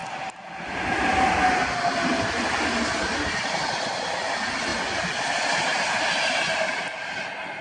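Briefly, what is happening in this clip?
EU44 Husarz electric locomotive hauling a rake of Intercity passenger coaches, passing at speed.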